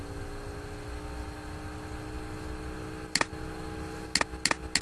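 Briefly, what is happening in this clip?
Computer mouse clicking.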